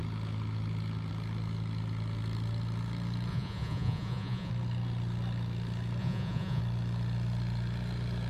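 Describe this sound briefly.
Farmall Super M tractor's four-cylinder engine running hard under load while pulling a weight sled, a loud steady deep drone.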